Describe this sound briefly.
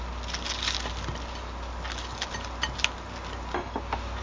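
Light handling noises of food being arranged on a plate by hand: a slice of toast and sausages set down onto lettuce, with scattered soft clicks and rustles.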